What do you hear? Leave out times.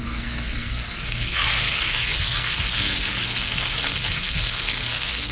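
Marinated yellowjack fillet sizzling in hot olive oil as it is pan-seared on one side.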